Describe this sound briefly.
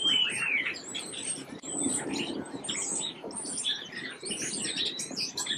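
Small songbirds chirping, with many short, high calls and quick falling notes overlapping continuously, like a chorus of several birds.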